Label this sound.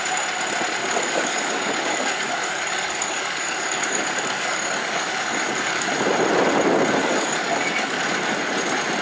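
bulldozer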